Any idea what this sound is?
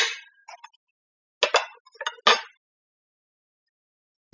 Sound effects > Objects / House appliances
Forks or knives being placed on a table. Recorded with Zoom H6 and SGH-6 Shotgun mic capsule.